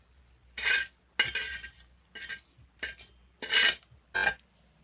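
Metal spatula scraping a blackened pan six times in quick short strokes, pushing hot tempering of oil, mustard seeds and curry leaves out of it.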